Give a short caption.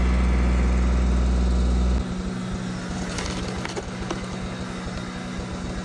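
A Kioti CK3510 compact tractor's diesel engine runs steadily at high revs, powering the hydraulics of a 22-ton RamSplitter inverted log splitter.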